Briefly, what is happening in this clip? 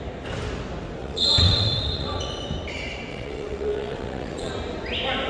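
A basketball bouncing on a hardwood gym floor in irregular thuds.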